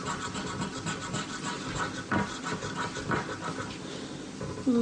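A coin scratching the coating off a lottery scratch-off ticket in quick repeated strokes, with two sharp taps in the middle.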